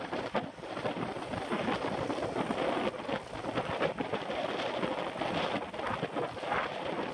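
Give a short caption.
Wind rushing over the microphone of a camera on a road bicycle moving at about 27 mph: a loud, steady, gusty rush of noise with no let-up.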